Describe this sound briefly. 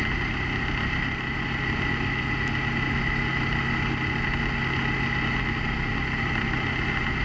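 Motorcycle engine running under way through curves, its pitch easing up and down as the rider rolls on and off the throttle, over continuous wind and road noise. A steady high whine sits on top throughout.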